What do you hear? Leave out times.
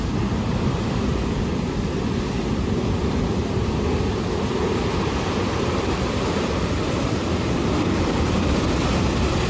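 Heavy surf breaking over rocks and washing up the sand.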